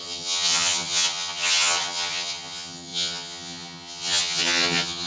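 Ridge gourd vine leaves rustling as they are brushed and pushed aside, in a few short spells of soft rustling with quiet between.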